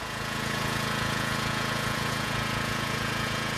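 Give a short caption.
Engine of an Agria walk-behind motor hoe (rotary tiller) running steadily as its tines churn through rain-soaked, heavy soil.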